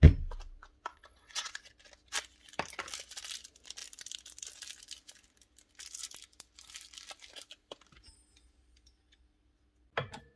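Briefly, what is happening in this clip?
Rustling and a few light clicks as small ball bearings are handled.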